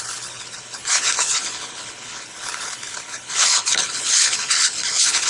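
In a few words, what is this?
scissors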